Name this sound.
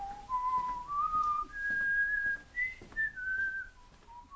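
whistling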